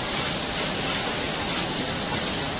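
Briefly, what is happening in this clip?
Automatic camera-module plate machine (pick-and-place) running.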